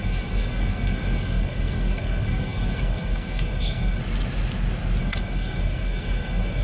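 Steady low outdoor rumble, with a few faint bird chirps about three seconds in and a sharp click about five seconds in.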